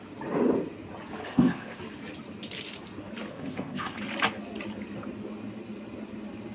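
Liquid sloshing and splashing as a plastic bucket is scooped through a drum of liquid and dipped and poured into a vat of foamy soy milk for tofu, with the bucket knocking sharply against the container about one and a half seconds in.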